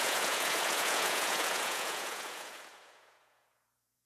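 Audience applause at the close of a live-sound karaoke backing track: an even wash of clapping that holds steady, then fades out to silence about three seconds in.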